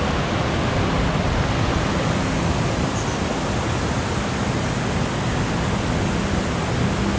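Steady rushing of a river tumbling over rapids and a weir, an even wash of water noise with no break.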